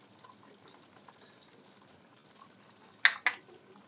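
Sugar syrup with makhana and dry fruits bubbling faintly in a pan, with two sharp clicks close together about three seconds in.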